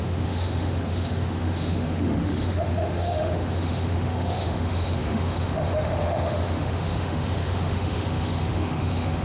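A small bird chirping over and over, about two short high notes a second. A dove coos softly twice, about two and a half and six seconds in, over a steady low hum.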